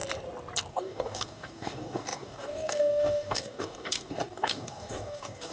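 Close-up mouth sounds of eating rice and pork curry: wet chewing with many sharp lip-smacking clicks. A short steady hum sounds near the start and again about two and a half seconds in.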